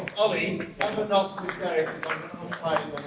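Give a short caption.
Table tennis rally: the celluloid ball clicking sharply off bats and the table, over people talking in the hall.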